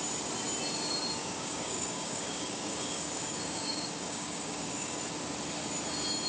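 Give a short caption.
Veneer rotary clipper and its conveyor line running.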